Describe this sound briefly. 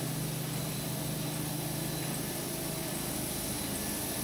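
Maxis automatic carpet washing machine running, its electric motors and brushes giving a steady mechanical hum.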